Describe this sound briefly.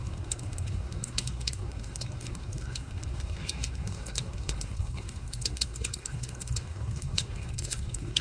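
Wood campfire crackling: a steady low rumble of burning with frequent sharp, irregular pops and snaps.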